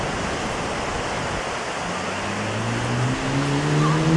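Ocean surf breaking and washing on the beach, a steady rushing wash. From about halfway through, an engine comes in underneath, rising slowly in pitch and getting louder toward the end.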